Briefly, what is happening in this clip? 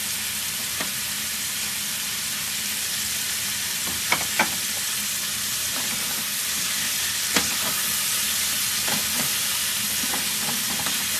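Mixed vegetables stir-frying in a pan, a steady sizzle as a wooden spatula turns them.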